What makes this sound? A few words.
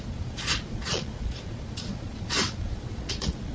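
palette knife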